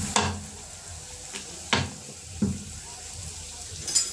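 Luchi deep-frying in hot oil in an iron kadai, sizzling. There are four sharp knocks with a short ring in the first three seconds, and loud crackling near the end as the luchi puffs up.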